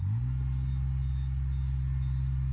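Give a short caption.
Engine of a Kubota riding rice transplanter running steadily.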